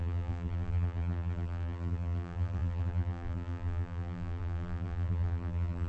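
Steady city road traffic: a constant wash of passing cars with a heavy low rumble.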